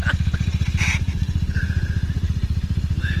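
ATV engine running steadily at low revs, a rapid, even putter.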